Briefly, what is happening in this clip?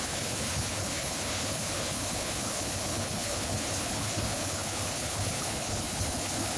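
Waterfall cascades pouring into a pool, making a steady rush of falling water.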